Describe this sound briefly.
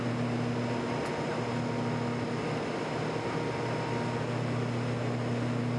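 Cabin noise of a CASA C-295's twin turboprop engines on approach to land: a loud, steady propeller drone with a deep hum that waxes and wanes, over a thin high whine that slowly creeps up in pitch.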